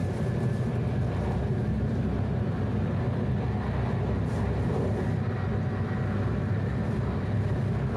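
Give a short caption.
Steady running noise of an N700-series Shinkansen at about 200–214 km/h, heard inside the passenger car: an even, loud low rumble.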